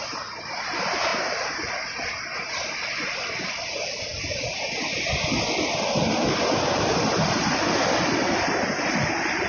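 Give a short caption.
Ocean surf.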